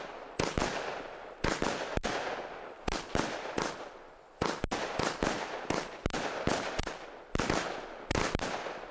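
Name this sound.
firework battery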